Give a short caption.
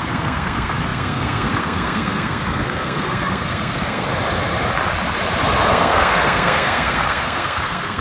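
Ocean surf breaking and washing up a sandy beach.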